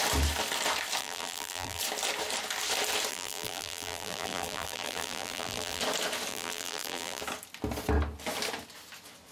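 Yellow padded paper mailer being torn open and crumpled by hand: dense crinkling and rustling full of small crackles, with a few low thumps, the loudest about seven and a half seconds in.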